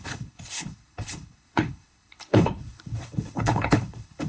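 Paper recipe cards and a binder being handled on a tabletop: sliding and rubbing, with a sharp knock about two and a half seconds in.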